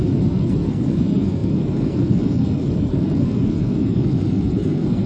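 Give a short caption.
Steady loud rumble of a Boeing 737's jet engines and rushing air, heard from inside the cabin while the airliner climbs after takeoff.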